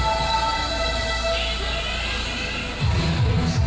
Yi 1st Rd., 基隆市仁愛區 - Traditional and modern variety shows
Festivals, Walking on the road, Traditional and modern variety shows, Keelung Mid.Summer Ghost Festival